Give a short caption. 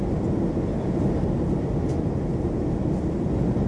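Steady cabin noise inside a Boeing 737-500 in flight: its CFM56-3 engines running and air rushing past the fuselage, a deep, even drone with no change in level.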